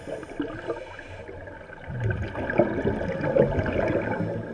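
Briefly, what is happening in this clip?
Scuba breathing heard underwater.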